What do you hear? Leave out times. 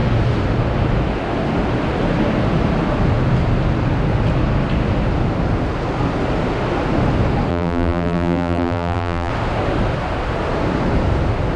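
Heavy rain falling as a steady, even rush of noise with a deep low rumble underneath.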